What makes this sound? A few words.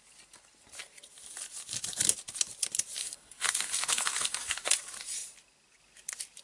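plastic sheet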